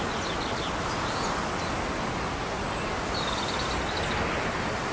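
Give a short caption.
A steady distant outdoor rumble that swells and fades slowly, with small birds chirping now and then.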